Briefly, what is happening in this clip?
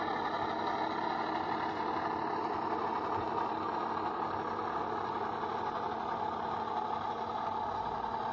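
Sound decoder in a Minerva O gauge Class 14 'Teddy Bear' diesel model playing a steady diesel engine running sound through the model's small speaker, its pitch wavering gently as the locomotive moves its train.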